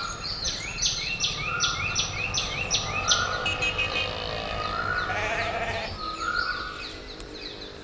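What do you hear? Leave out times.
Outdoor bird calls.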